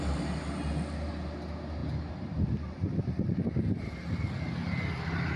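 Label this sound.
truck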